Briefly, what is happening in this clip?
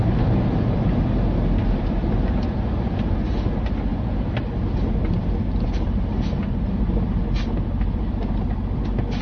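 Inside a car driving through a violent windstorm.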